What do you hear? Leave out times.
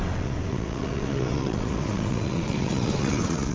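Street traffic dominated by small motorcycle engines running past close by, steady and loud throughout.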